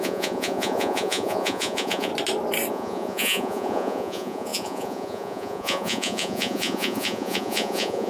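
Chef's knife slicing an onion on a wooden cutting board: quick runs of blade taps on the board, about four a second, with a pause in the middle, over a steady background hum.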